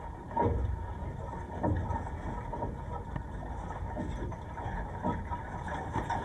Fence, Yeatman, Missouri, USA - Chain Link Fence
Contact mic attached to a chain link fence on concrete platform from abandoned gravel dredging operation overlooking Meramec River. Wind is blowing through the fence and branches of trees and other plants growing through the fence.
Missouri, United States of America, 31 October